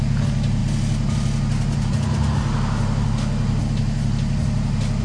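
2005 Dodge Magnum's engine idling steadily with an even low hum.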